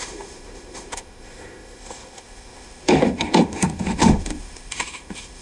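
Handling noise from a plastic motion-sensor alarm unit: a quick cluster of about five sharp clicks and knocks a little past halfway, with a few faint ticks around it, as the housing is set in place on the wall. The alarm itself does not sound.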